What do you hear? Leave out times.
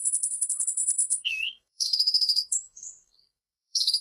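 Male kolibri ninja sunbird singing: loud, high-pitched bursts of rapid repeated sharp notes in short phrases with brief pauses between them.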